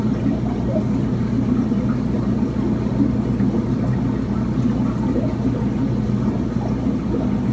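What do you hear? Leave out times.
Aquarium filter running: a steady low hum with a faint rush of moving water.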